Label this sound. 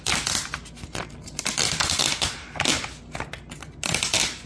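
plastic film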